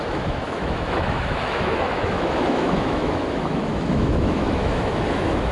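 Rough sea surging and breaking against concrete tetrapods, with strong wind buffeting the microphone in a low, fluttering rumble.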